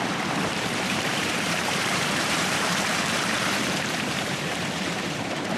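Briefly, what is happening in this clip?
Water rushing over a beaver dam.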